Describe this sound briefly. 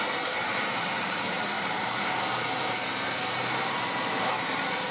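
Angle grinder cutting through a metal body mount under a Land Rover, throwing sparks.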